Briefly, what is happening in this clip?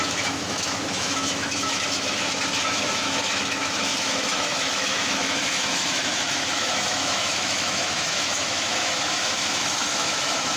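Areca-nut peeling machine running, belt-driven by an 8 hp diesel engine: a steady engine drone under the rattle of dried nuts passing through the peeler.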